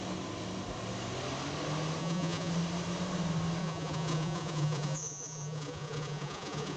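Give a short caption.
Lada Niva's engine running hard under load, its pitch rising and holding as it drives through shallow water, over a steady rush of noise.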